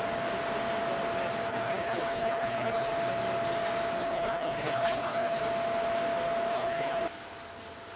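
Steady loud machinery noise, a rushing hiss with a steady whine running through it. About seven seconds in it drops abruptly to a quieter level.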